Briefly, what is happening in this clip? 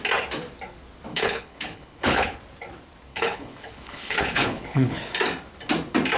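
The electric winding motor of a church turret clock hums steadily.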